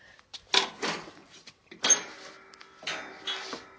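Several irregular knocks and clatters with rustling between them, the sound of handling things up close.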